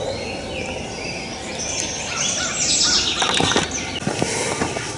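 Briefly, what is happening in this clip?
Songbirds singing in spring woodland.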